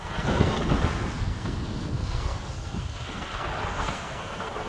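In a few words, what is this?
skiing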